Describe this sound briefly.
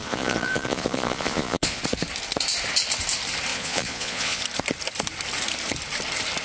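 Rain and hailstones pattering down.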